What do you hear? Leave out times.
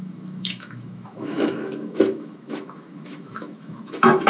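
Bathroom sink tap running and water splashing as the face is rinsed after a wet shave.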